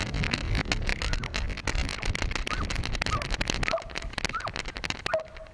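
Dense rustling and scraping of feathers against a camera mounted on a peregrine falcon's back as the falcon moves its wings, with short rising-and-falling bird calls over it. The rustling dies down about a second before the end.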